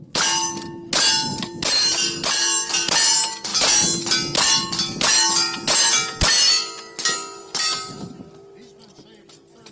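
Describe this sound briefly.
Gunfire in a cowboy action shooting stage.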